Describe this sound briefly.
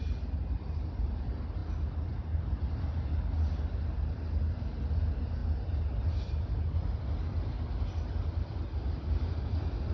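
Freight train of autorack cars rolling slowly past, a steady low rumble of wheels and cars on the rails.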